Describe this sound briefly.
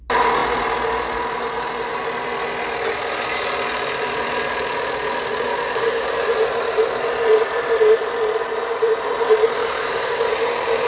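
Metal-cutting bandsaw running and sawing through a block of aluminium bar stock.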